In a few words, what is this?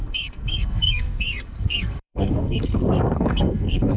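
bird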